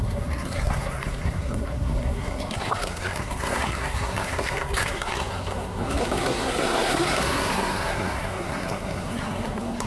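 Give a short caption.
Open-water ambience: water washing and waves, over a steady low hum, with several louder swells of rushing noise.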